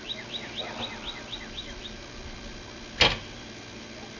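A bird sings a rapid run of short down-slurred notes, about five a second, for the first two seconds. About three seconds in, a tractor's cab door slams shut with a single loud bang.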